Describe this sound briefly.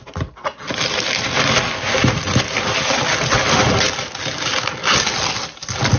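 Cardboard box flaps and tissue paper being handled: irregular tearing, rustling and crinkling as a cardboard mailer box is opened and the tissue wrapping pulled aside.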